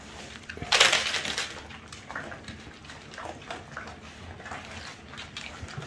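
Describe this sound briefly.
Whippets and their puppies snuffling and crunching dry kibble off a tiled floor, with small clicks and patters throughout.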